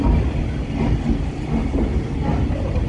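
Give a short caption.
Steam train hauled by an 0-6-0 tank engine moving slowly: a low rumble of rolling coaches with scattered clicks and knocks from the wheels, and a hiss of steam.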